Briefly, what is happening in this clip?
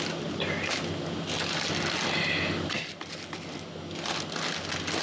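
Cling film crinkling and rustling as it is handled around a plastic mould, with a few sharp clicks and taps.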